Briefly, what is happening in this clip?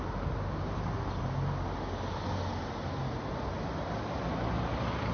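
Class 395 high-speed electric train moving away past a level crossing.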